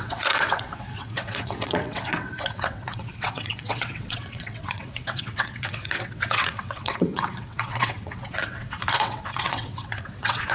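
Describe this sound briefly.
A Doberman chewing raw chicken thigh: wet, irregular crunching and sharp cracks as she bites down on the meat and bone.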